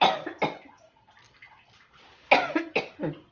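A person coughing in two fits: two coughs just after the start, then three more about two and a half seconds in.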